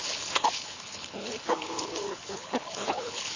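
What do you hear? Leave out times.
A flock of hens clucking in short pitched calls while they feed on lettuce, with many quick sharp taps of beaks pecking at the greens and ground.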